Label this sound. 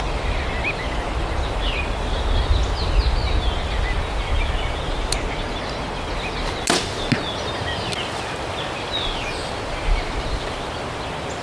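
compound bow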